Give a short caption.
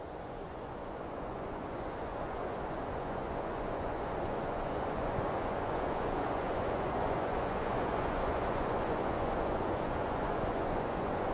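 Outdoor nature ambience fading in from silence: a steady rushing noise.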